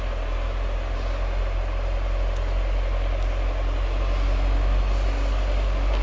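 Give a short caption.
Small forest stream running.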